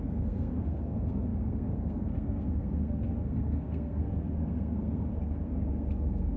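Steady low hum of a car idling, heard from inside the cabin, with a few faint soft clicks over it.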